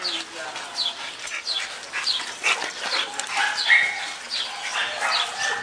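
A dog barking over and over in a steady rhythm, about three barks every two seconds.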